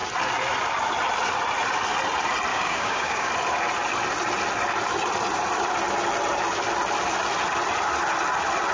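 Garden hose spray nozzle running a jet of water into the shallow water of a plastic kiddie pool: a steady splashing rush.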